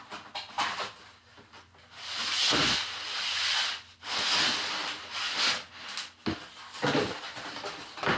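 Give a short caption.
Cardboard packaging being handled: a box sleeve and a folded cardboard insert pulled off, unfolded and slid across a metal-topped bench.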